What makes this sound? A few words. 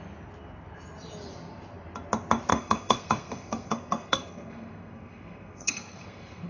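strainer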